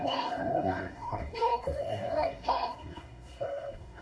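Toddlers' high-pitched voices babbling and calling out while they play.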